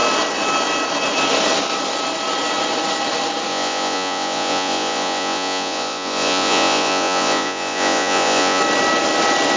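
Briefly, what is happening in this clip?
Steady, loud machinery noise on an airport apron: a rushing hiss with several steady pitches and a high steady whine, of the kind that aircraft and ground equipment running at the stand make.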